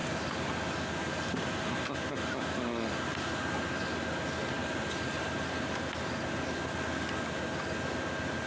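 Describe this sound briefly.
Steady hum with two held tones from the standing Amtrak California Zephyr, idling at the station platform.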